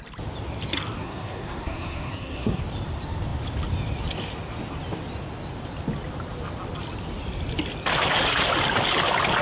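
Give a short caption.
Wooden canoe paddle strokes through calm river water, with water trickling and dripping off the blade.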